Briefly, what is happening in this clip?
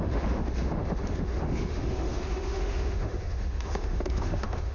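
Cyclocross bike ridden at race speed: wind buffeting the microphone over a steady low rumble, with scattered rattles and clicks.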